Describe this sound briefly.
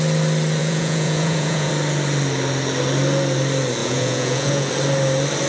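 Turbocharged diesel pro stock pulling tractors running flat out under load as they drag a pulling sled, with a loud, steady engine note.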